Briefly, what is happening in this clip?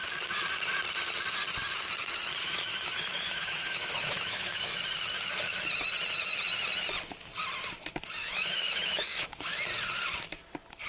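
High-pitched whine of a radio-controlled crawler's electric motor and gear drivetrain turning its snow tracks, the pitch wavering with speed as it drives through snow.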